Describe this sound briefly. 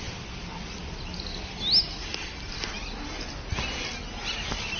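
A flock of parrots calling with shrill, high screeches.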